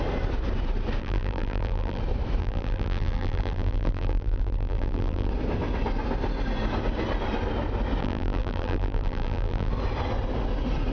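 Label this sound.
freight train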